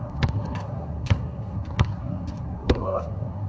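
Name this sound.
basketball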